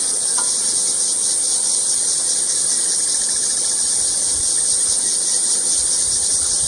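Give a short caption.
Steady, high-pitched chorus of insects shrilling with a fast pulsing trill.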